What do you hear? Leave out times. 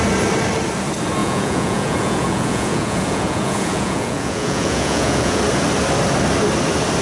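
Steady, loud machinery din of a plastic film recycling and sorting plant, a continuous rush with a faint hum of motors in it.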